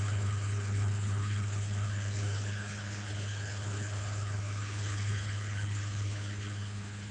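A steady, even low mechanical hum with a few higher tones above it, like a motor or engine running continuously.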